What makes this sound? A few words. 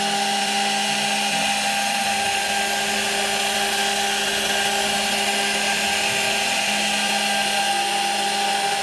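CNC router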